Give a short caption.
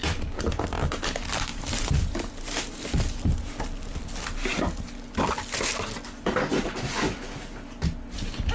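Plastic wrapping being torn and crinkled off a trading card box, with rubbing and clicks as the box is handled. A sharp knock.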